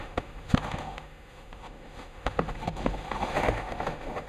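Hands handling a small cardboard box with a foam insert: a few light knocks and taps, then a rustling scrape of cardboard as the lid is closed, about three seconds in.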